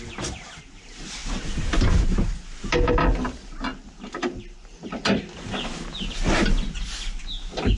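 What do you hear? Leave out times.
Scattered clicks and knocks as a GreenStar display and its mounting bracket are fitted onto the bracket in a tractor cab, with birds chirping faintly in the background.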